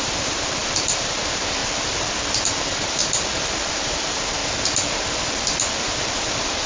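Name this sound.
computer mouse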